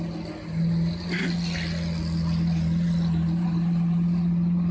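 A car engine idling steadily, an even low hum that holds without revving; two short higher-pitched sounds come through it about a second in.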